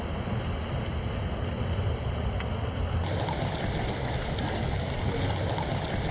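Muddy stream water rushing steadily over rocks.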